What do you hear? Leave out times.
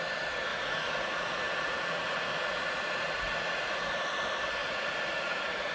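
Electric heat gun running steadily, its fan blowing hot air onto heat-shrink tubing over crimped wire terminals, with a thin steady high tone over the rush of air.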